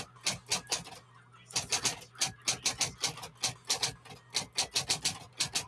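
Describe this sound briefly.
A 1960s Smith-Corona Coronet Electra 12 electric typewriter being typed on.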